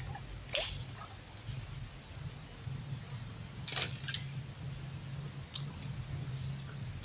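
Insects chirring steadily in high, unbroken tones, with one sharp click about half a second in and a couple of faint ticks later. The sound cuts off suddenly just before the end.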